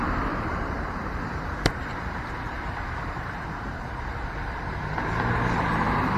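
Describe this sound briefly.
Road traffic.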